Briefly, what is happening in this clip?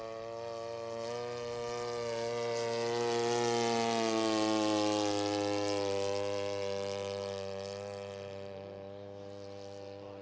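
Engine and propeller of a large-scale radio-controlled AT-6 Texan model making a pass.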